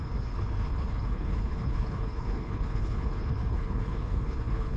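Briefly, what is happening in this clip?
Cabin noise of an Airbus A220 taxiing, its Pratt & Whitney PW1500G geared turbofans at low power.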